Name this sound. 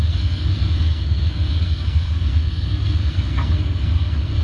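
race car engine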